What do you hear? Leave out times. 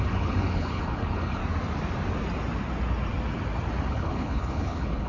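Steady low rumble of street traffic.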